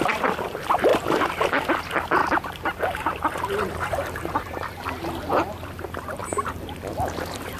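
A group of ducks quacking in many short overlapping calls, busy at first and thinning out to scattered calls in the second half.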